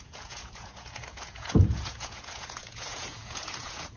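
Crinkling rustle of a thin frosted plastic sleeve being pulled out of a cloth drawstring pouch, with one dull thump about two seconds in; the rustling stops about four seconds in.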